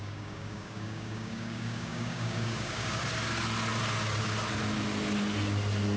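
Street traffic: a motor vehicle's engine hum and tyre noise growing louder as it approaches, over steady background traffic.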